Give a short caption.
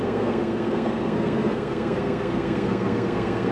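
Aircraft engine droning steadily, heard from inside the cockpit, with an even hum of several steady tones over a rushing noise.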